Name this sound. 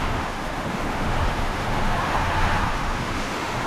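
wind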